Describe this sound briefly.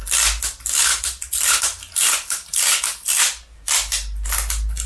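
Protective plastic film being peeled back from a PVC window sill.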